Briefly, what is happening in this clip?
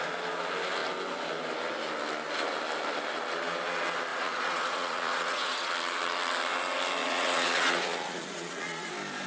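Speedway motorcycles' single-cylinder engines racing round the track, several engine notes rising and falling together as the riders accelerate and back off.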